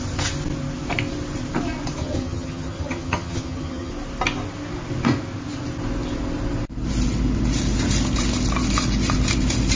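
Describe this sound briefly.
Potato balls deep-frying in hot oil.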